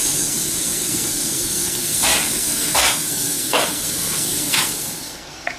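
Steam hissing steadily from a large wooden steamer as it is opened, with a few sharp knocks and clicks of handling over it; the hiss stops about five seconds in, followed by a couple more knocks.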